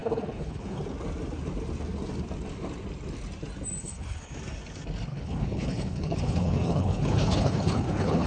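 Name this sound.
train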